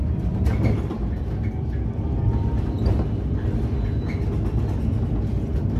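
Cabin noise inside a moving electric city bus: a steady low rumble of road and tyres, with rattles and a couple of knocks about a second in and again after three seconds.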